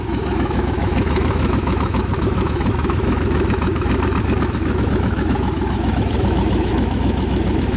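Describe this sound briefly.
Banks twin-turbocharged hot rod engine running steadily.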